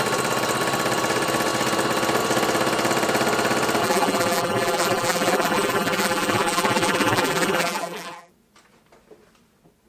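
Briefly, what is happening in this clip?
Singer Heavy Duty electric sewing machine running flat out, stitching through a sheet of paper at about 1,000 stitches a minute.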